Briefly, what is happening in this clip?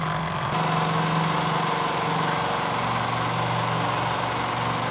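3D-printed winch's electric motor and nylon carbon-fibre worm-gear drive running steadily as it winds in the rope and lifts a 150-pound CNC table. Its hum shifts in pitch a few times.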